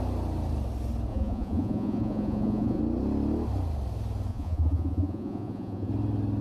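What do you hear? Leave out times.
ATV engine running, its pitch rising and falling in repeated revs over a steady low drone.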